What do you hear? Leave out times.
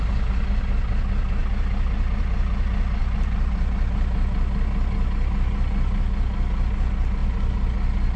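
The 1989 Dodge D250's 12-valve Cummins 5.9-litre inline-six turbo diesel starting from cold, heard from inside the cab.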